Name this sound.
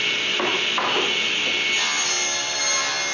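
table saw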